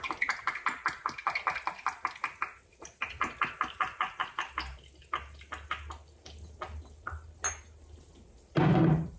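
Maggi liquid seasoning dripping from its bottle into a small glass: a fast run of drips at about ten a second that thins out and stops. Near the end come two louder knocks.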